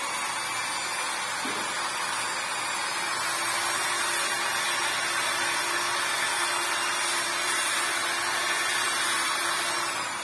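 Handheld electric power tool smoothing the edge of a pine board, running steadily at full speed, then switched off near the end and winding down with a falling whine.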